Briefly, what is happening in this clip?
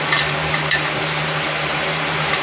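Scattered light metal clicks and taps of a hand tool working on a chainsaw.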